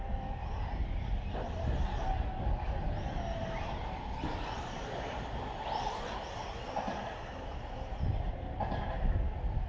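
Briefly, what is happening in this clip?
Radio-controlled short course trucks racing on a dirt track, their motors rising and falling in pitch as they pass.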